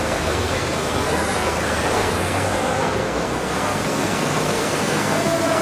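Steady ambience of a busy covered market hall: a dense wash of noise with indistinct voices and a vehicle engine running.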